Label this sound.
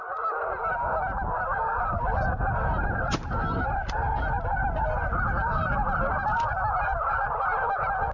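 geese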